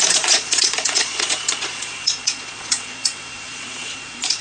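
Quick, irregular clicks and taps. They come thick for about the first second, thin out to a few scattered ticks in the middle, and come thick again near the end.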